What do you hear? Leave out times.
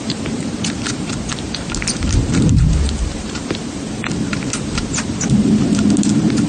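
A kitten lapping and sucking at the tip of an oral feeding syringe.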